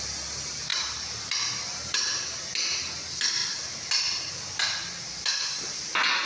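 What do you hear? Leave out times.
Hammer blows.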